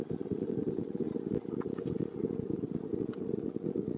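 Wind buffeting the microphone: a loud, steady low rumble that flutters irregularly, with a few faint clicks.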